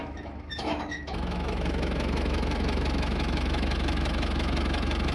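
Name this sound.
truck engine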